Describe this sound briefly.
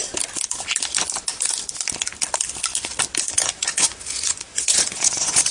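Thin plastic seal strip crinkling and crackling as it is picked at, peeled and torn off a plastic surprise egg. After a short quiet gap, a sharp plastic snap as the egg's two halves are twisted apart.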